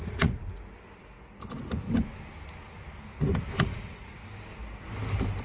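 Aftermarket quick-release steering wheel being fitted onto its hub: several sharp clicks and clunks, spread over a few seconds, as the coupling is worked into place.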